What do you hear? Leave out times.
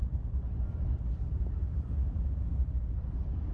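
Diesel-electric freight train led by BNSF GE C44-9W locomotives approaching and passing close by: a steady, loud low rumble of the engines with wheel and rail noise.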